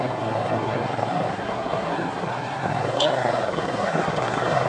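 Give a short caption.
2014 Yamaha MT-07's parallel-twin engine through a Tiger full exhaust system with decat headers, loud. It repeatedly revs up and drops back as the bike pulls forward in short surges, several times over.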